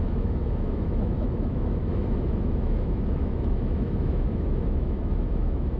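Steady engine and road noise inside the cab of a Toyota Hilux pickup while driving, a dense low rumble with hiss above it, dipping briefly just before the end.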